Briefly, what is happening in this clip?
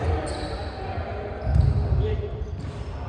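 A basketball dribbled on a hardwood gym floor, with irregular low bounces, mixed with players' voices calling out, all echoing in a large hall.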